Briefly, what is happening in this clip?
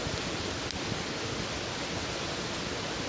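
Wood fire crackling.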